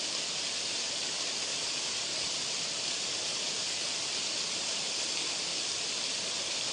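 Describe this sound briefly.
Wind blowing through trees, the leaves rustling in a steady hiss with no gusts or breaks.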